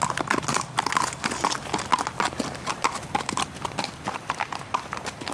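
Hooves of several horses clip-clopping at a walk on a paved road: many sharp, irregular, overlapping hoof strikes.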